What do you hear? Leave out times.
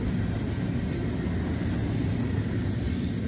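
Freight cars of a mixed manifest train rolling steadily past at a grade crossing: a continuous rumble of steel wheels on the rails.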